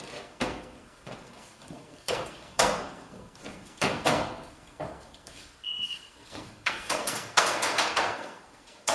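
Sheet-metal hood panels of a 1940 Packard 120 being handled and lowered: a string of sharp metal knocks and clanks with scraping between them, and a short squeak about five and a half seconds in.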